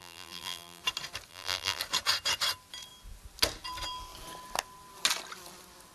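A hatchet hacking through a pig's head on a wooden chopping block: a quick run of crunching, scraping strokes, then a couple of single sharp knocks and a last short flurry.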